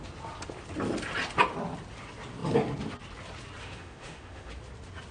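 Two-month-old Doberman puppies giving short barks and yelps while they play, the loudest about one and a half and two and a half seconds in.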